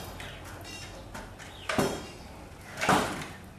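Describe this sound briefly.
Wooden stepladder being shifted and set down on a concrete floor: a few separate knocks and scrapes.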